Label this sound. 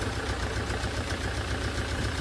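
diesel engine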